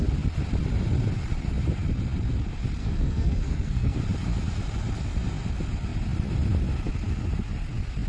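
Wind buffeting the microphone: a loud, uneven low rush with no steady tone, fading out right at the end.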